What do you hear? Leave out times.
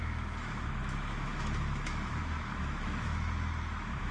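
Cummins 6BT diesel engine of an old Oshkosh plow truck running as the truck creeps forward.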